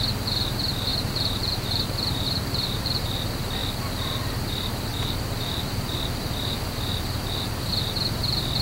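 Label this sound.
insect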